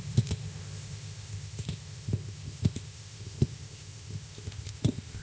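Scattered clicks of a computer mouse, a dozen or so at uneven intervals, some in quick pairs, over a low steady hum.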